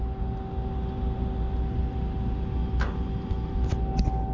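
Steady machine-shop hum, a constant tone over a low rumble. A few sharp clicks and knocks come about three seconds in and twice near the end.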